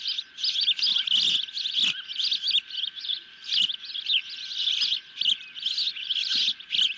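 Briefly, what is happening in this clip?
Ospreys calling on the nest: rapid, repeated high-pitched chirps in near-continuous runs with short lulls. A faint steady tone hums underneath.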